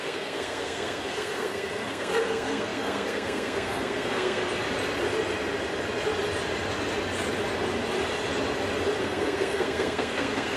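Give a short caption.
A long freight train of steel waste gondolas rolling past close by: steady clatter and rumble of steel wheels on the rails.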